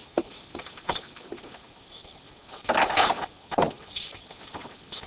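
Light clicks and knocks of a pen stylus tapping and writing on a touchscreen, with a louder cluster of knocks about two and a half seconds in.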